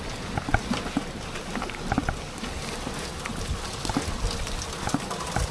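Footsteps on hard ground, about two steps a second, over a steady background hiss.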